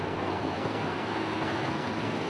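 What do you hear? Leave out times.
Airboat engine and rear air propeller running loud and steady at speed.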